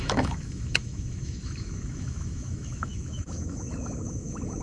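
Light clicks and knocks of gear being handled in a fishing kayak, a few sharp ones in the first seconds and smaller ticks later, over a steady low rumble.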